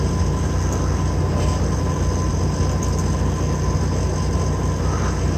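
A steady low mechanical hum or drone with a thin high tone above it, unchanging throughout.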